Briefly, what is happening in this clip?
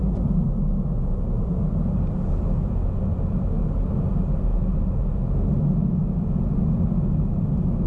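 Car driving at a steady cruising speed, heard from inside the cabin: a steady low rumble of tyre, road and engine noise.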